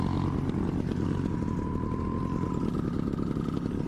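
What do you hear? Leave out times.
Dirt bike engine running at low speed as it is ridden across rough ground, the throttle opening and closing so the pitch rises and falls.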